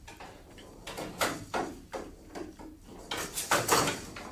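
A showdown ball, whose hollow shell holds small metal pellets so it rattles, knocking against the wooden showdown table and the players' bats in a rally: a string of irregular sharp knocks, coming thicker in the second half.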